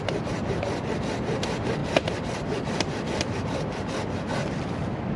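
Silky BigBoy folding pull saw cutting through a log in quick, even strokes, about four a second, stopping shortly before the end.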